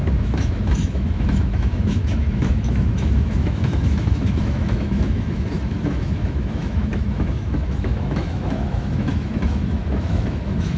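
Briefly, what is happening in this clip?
Freight train cars rolling past over a grade crossing: a steady low rumble of wheels on rail, with frequent clicking and clacking as the wheels pass over the rail joints and crossing.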